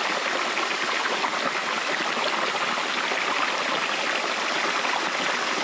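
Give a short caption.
Shallow creek rushing steadily over and through a jam of branches and logs, a constant splashing rush of water.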